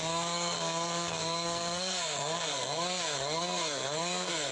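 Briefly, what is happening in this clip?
Stihl MS382 two-stroke chainsaw running under load as it rips lengthwise through gmelina (white teak) wood.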